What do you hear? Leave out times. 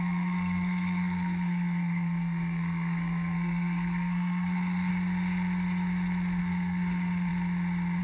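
Motorcycle engine running at a steady cruising speed, with wind rushing over the microphone.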